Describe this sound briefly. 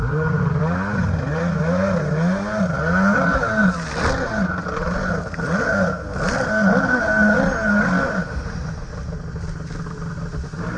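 Two-stroke stand-up jet ski engine running hard, its pitch rising and falling rapidly again and again as the throttle is worked through turns. Spray hisses throughout, and a few sharp knocks come as the hull slaps the chop.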